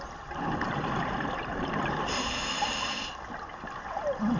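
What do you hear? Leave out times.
Scuba diver breathing underwater through a regulator.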